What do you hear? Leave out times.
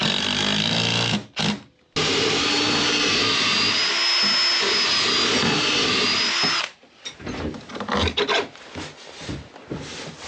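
Cordless drill-driver working screws in the timber frame of a wooden boat's hull, in two long runs.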